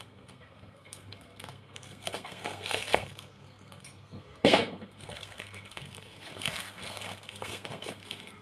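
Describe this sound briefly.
A cardboard box being handled and opened by hand: scattered rustles, scrapes and light knocks of cardboard.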